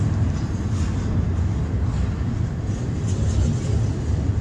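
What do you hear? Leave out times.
Double-stack intermodal freight train of container well cars rolling past: a steady low rumble of wheels on rail with scattered clicks and rattles from the wheels and cars.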